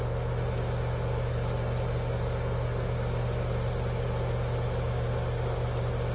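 Bathroom extractor fan running with a steady hum. Faint scratchy strokes of a cartridge razor over lathered stubble come through over it.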